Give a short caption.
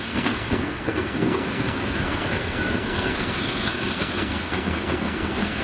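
Coal train's steel freight cars rolling past at speed: a steady rumble of wheels on rail.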